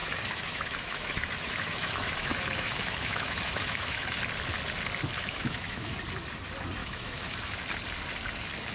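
Chicken pieces deep-frying in a pot of hot oil: a steady, dense crackling sizzle.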